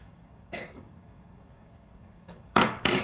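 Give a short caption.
Small hand carving gouge cutting and scraping wood in short, sparse strokes, with little ticks of chips coming away.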